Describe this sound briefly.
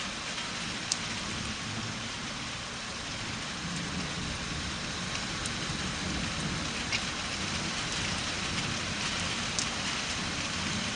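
Steady rain during a thunderstorm, an even hiss with a few sharp drip ticks. Low rumbles of distant thunder swell and fade underneath.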